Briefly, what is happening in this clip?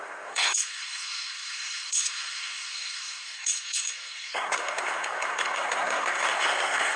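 A metal spoon clinks sharply a few times against a plate.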